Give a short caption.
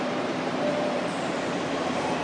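Odakyu electric commuter train moving along the platform, its steady rumble growing a little louder.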